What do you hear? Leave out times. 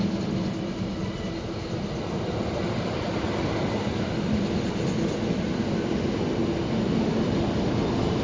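Freight train of double-deck car-carrier wagons rolling past.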